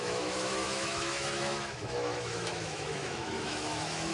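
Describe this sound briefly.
Car doing a burnout: the engine held at high revs, its pitch rising and falling, over a loud, continuous tyre squeal.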